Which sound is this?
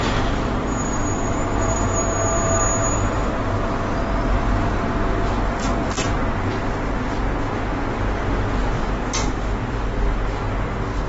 Soundscapes > Urban
Paris ambience through open window 250703
Ambient sound recorded July afternoon 4pm, hot weather, from inside a room on the fourth floor, wide open window onto a side street in Paris. Sounds of traffic, occasional voices, distant siren. Stereo recording with Tascam DR-05X.
street, traffic, city